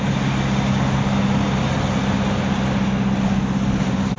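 A road vehicle's engine running at a steady speed with tyre and road noise, heard from inside the cabin as an even low hum.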